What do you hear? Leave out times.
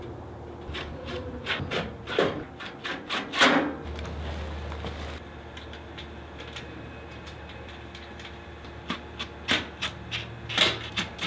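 Irregular knocks and clatter of the Ciays propane fire pit table's metal legs and panels being handled and set in place.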